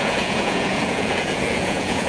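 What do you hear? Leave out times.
Passenger train passing at high speed.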